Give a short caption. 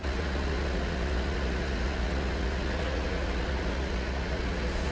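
Articulated boom lift's motor and hydraulic drive running with a steady low hum as the platform moves.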